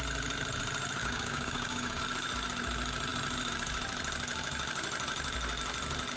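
Small model thermoacoustic Stirling engine running after its flywheel is started by hand: a rapid, steady mechanical chatter from the piston and flywheel, with a constant high hum over it.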